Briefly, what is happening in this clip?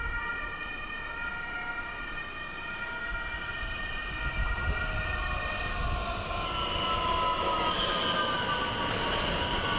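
Electric multiple unit approaching and running along the platform: a high, multi-toned whine from its traction drive holds steady.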